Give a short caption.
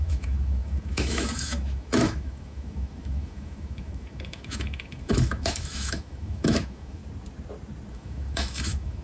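Thin molded chocolate (a Kyarapaki character bar) snapping and cracking as small pieces are broken off by hand around the figure.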